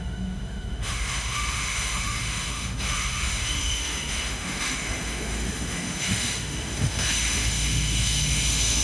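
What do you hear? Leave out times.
Class 465 Networker electric multiple unit heard from on board, running with a steady low rumble.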